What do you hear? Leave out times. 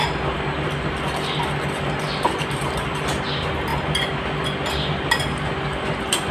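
A utensil beating egg with chopped vegetables in a glass bowl, clinking against the glass in quick, irregular taps, over a steady low hum.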